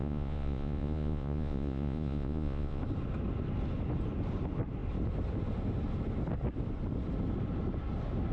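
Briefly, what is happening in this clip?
Steady, loud wind rush buffeting the microphone of a road bike descending at about 50 km/h.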